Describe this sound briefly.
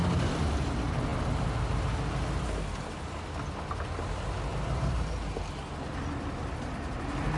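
Heavy diesel engine of earthmoving machinery running under load, its note rising and falling in several long surges.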